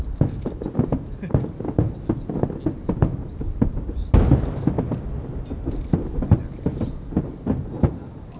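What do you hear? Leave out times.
Starmine fireworks barrage: a continuous run of shell bursts popping and booming.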